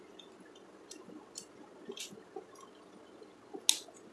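A few faint, scattered clicks of wire and screwdriver handling at a starter's contactor terminals while a connection is made, with one sharper click near the end.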